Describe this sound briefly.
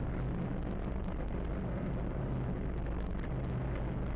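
Loud, steady wind buffeting and tyre rumble on a bicycle-mounted camera's microphone while riding on asphalt.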